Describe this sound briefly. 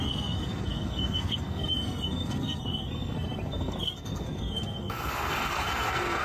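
Amtrak passenger train passing close by: a steady rumble of wheels on rail.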